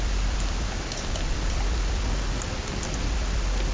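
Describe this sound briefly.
Scattered, irregular clicks of a computer mouse and keyboard being used, over a steady low hum and hiss.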